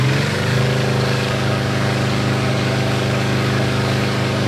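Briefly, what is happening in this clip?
Motor-driven meat grinding machine running with a steady hum, its pitch shifting a few times.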